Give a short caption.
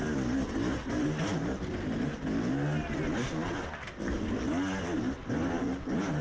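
Enduro motorcycle engine heard from on the bike, revving up and down again and again in short blips of throttle while riding over stone steps, with frequent knocks as the bike strikes the steps.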